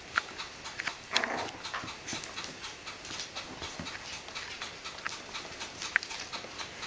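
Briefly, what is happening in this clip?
Five-week-old Bichon Frisé puppies play-fighting.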